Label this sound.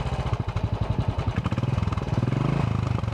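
motorcycle exhaust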